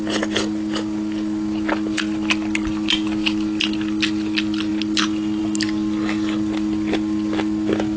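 Close-up eating sounds: scattered wet lip smacks and chewing clicks from a person eating chicken in curry gravy with his fingers. A steady low hum runs underneath.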